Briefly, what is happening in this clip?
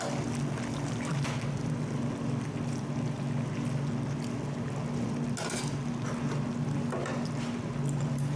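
A metal spoon scraping and clinking against a bowl, about half a dozen sharp clinks spread out, over a steady low hum and the soft bubbling of braised chicken stew simmering in a pot on a tabletop gas burner.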